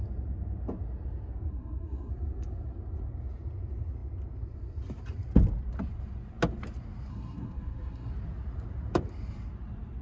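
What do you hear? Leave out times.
Handling knocks and thumps inside a pickup truck's cab.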